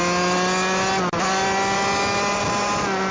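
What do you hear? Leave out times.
Kawasaki KX80's two-stroke single-cylinder engine under way, heard up close on board.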